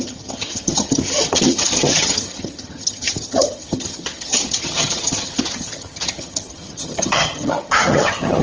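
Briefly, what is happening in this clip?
Basenji puppies, almost six weeks old, tussling with a plush toy on a blanket: small dog noises mixed with scratching and rustling on the fabric.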